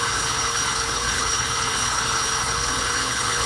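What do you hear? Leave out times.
Cordless drill boring slowly into a thick steel vehicle frame with a twist bit, its motor whining steadily. The pitch sags and recovers again and again as the bit bites under pressure.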